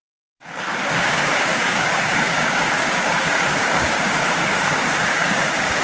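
Steady rush of running water, starting abruptly about half a second in after a single click and a moment of silence, then holding an even level.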